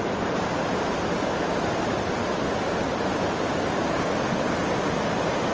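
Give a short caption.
A river in flood, swollen by days of heavy rain: fast, muddy floodwater rushing and churning in a loud, steady, unbroken roar of water.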